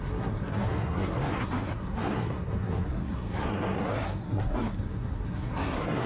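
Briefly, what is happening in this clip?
Heavy wind buffeting on a helmet-mounted camera's microphone during a fast downhill mountain-bike run, with knocks and rattles from the bike over a rough dirt trail.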